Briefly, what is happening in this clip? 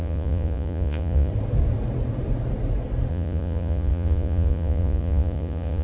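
Steady low road-and-engine rumble heard inside the cabin of a moving car.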